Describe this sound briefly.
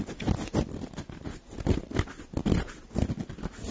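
Cotton swabs rubbed and scratched right against the microphone capsule of a Zoom H6 recorder, making a fast, irregular run of close scratching and rustling strokes.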